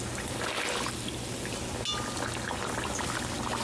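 Hot oil sizzling around a pua fritter as it is pressed with a perforated metal skimmer in a cast-iron wok, the sizzle swelling briefly near the start. About halfway through the skimmer gives a sharp metallic clink against the wok.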